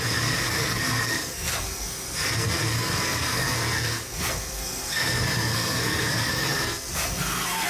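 CNC lathe cutting a thread on a steel shaft: the cut is repeated in stretches of about two seconds, with short breaks as the tool pulls back between passes. Near the end the spindle slows down with a falling whine.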